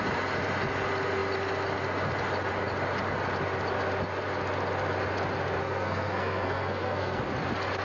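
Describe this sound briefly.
Self-propelled sugar beet harvester running while lifting beet, a steady loud machine drone with a held whining tone.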